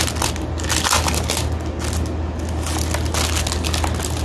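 Packaging crinkling and rustling as it is handled and opened, with two louder rustles about a second apart near the start. A steady low hum runs underneath.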